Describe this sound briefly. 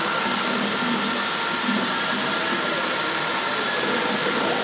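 A small electric motor runs with a high whine over a hiss.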